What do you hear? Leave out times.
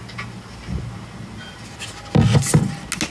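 Plastic bottle of sweet almond oil being handled and opened.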